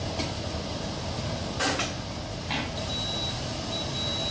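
A few sharp clicks, the loudest about two seconds in, then from about three seconds in a rice cooker beeping in a repeating pattern of high-pitched pulses, signalling that the rice is cooked.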